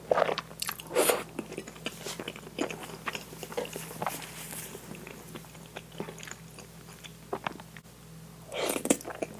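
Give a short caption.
Close-miked eating of meat sauce spaghetti: strands slurped in and chewed.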